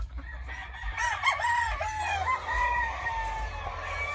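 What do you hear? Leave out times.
Many gamefowl roosters crowing over one another.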